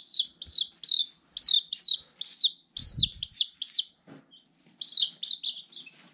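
Young chick peeping loudly over and over, two to three short falling peeps a second, with a brief pause about three and a half seconds in and fainter peeps near the end. A soft low bump of handling about two and a half seconds in.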